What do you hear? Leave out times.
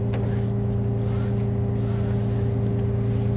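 Tow truck engine idling with a steady, even hum. A few light clicks from the nylon wheel strap and its hardware being handled.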